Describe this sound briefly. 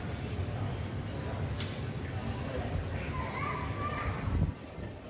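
Restaurant interior ambience.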